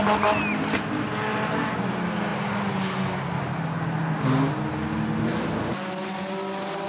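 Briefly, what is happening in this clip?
Several old banger race cars' engines running and revving together, their pitches rising and falling.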